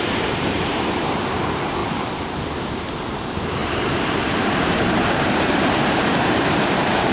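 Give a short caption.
Ocean waves washing, mixed with wind. It is a steady rushing noise that swells and eases slowly.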